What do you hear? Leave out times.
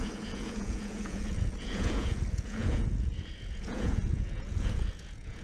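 Wind rushing over the microphone of a handlebar-mounted camera and tyres rolling on loose dirt as a mountain bike rides a pump track. The noise swells and dips as the bike goes over the rollers.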